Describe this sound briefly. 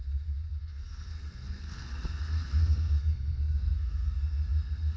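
2004 DAF LF55.220 tipper truck's six-cylinder diesel engine running at idle with a steady low rumble while its hydraulic tipping gear raises the dump body.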